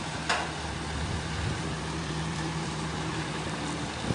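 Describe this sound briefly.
Engine of the boatyard lift running steadily as it hauls a sailboat out of the water.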